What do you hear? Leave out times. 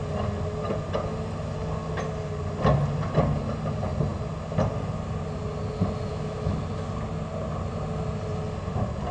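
Diesel engines of a Hitachi Zaxis 350 excavator and a loaded dump truck running steadily.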